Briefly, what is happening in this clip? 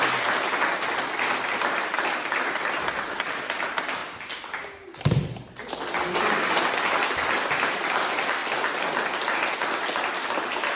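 A group of people applauding steadily.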